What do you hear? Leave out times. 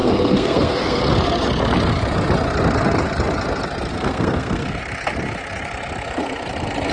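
Tractor engine running steadily.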